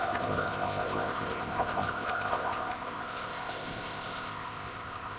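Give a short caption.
Scuba diver breathing through a regulator underwater.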